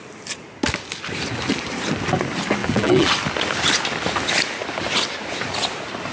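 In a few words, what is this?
footsteps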